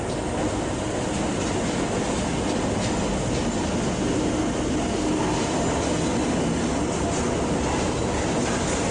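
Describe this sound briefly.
Tyne and Wear Metro train running into an underground station platform.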